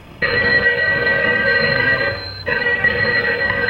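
Telephone bell ringing: a steady ring starting about half a second in, a short break a little past halfway, then a second ring that carries on.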